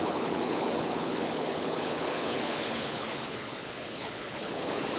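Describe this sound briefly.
Motorboat engines running, with the rush of water from their wash.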